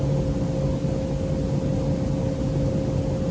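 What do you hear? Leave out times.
Steady low background hum with a faint steady tone in it, unchanging throughout.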